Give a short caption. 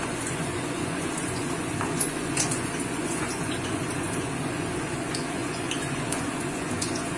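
Besan-battered shiuli leaf fritters frying in hot oil in a kadai: a steady sizzle with many small crackles, and now and then a metal spatula scraping in the pan as the fritters are turned.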